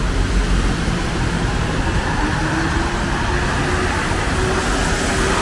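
City street traffic: a steady low rumble of passing vehicles, with an engine note slowly rising in pitch from about halfway through.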